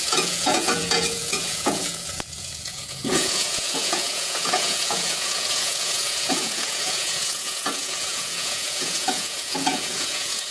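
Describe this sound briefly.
Sliced onion and garlic sizzling in hot oil in a stainless steel pot, with a metal spoon stirring and clicking against the pot.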